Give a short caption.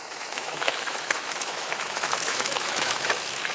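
Bicycle tyres rolling over loose gravel.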